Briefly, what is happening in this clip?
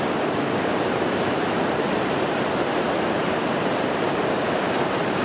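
Whitewater rapids rushing: a loud, steady wash of water noise that never lets up.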